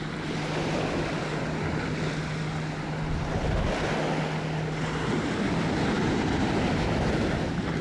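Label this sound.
ocean waves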